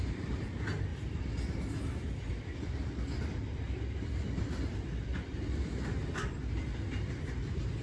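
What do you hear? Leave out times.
Loaded container flat wagons of a freight train rolling past: a steady rumble of steel wheels on rail, with occasional sharp clicks scattered through it.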